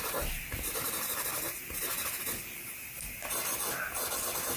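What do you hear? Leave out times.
Corner of a plastic set square scratching lines into a thick layer of oil pastel on sugar paper: many short, faint scratching strokes in quick, irregular runs.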